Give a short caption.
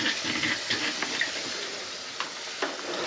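Water running and splashing in a kitchen sink whose drain line is clogged with grease, with knocks and clatter throughout.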